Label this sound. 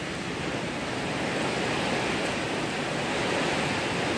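rain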